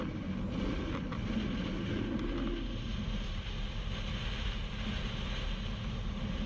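Steady wind rush buffeting a microphone held outside the window of a moving pickup truck, mixed with the truck's road and engine noise.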